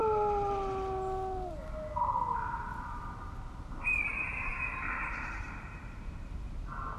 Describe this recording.
Wind to play ... please turn the handle gently ... thank you the Fairy Queen ... and thats what you get ... Alnwick Gardens ... part of the Garden of Fairy Tales feature ... open lavalier mics clipped to a sandwich box ... background noise ... some gentle winding can heard in the background ...